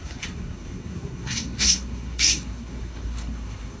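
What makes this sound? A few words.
parakeet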